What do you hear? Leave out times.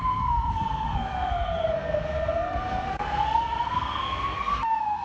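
Emergency vehicle siren wailing.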